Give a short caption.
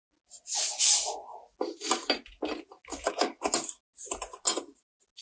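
Small scale model car parts handled and fitted together by gloved hands.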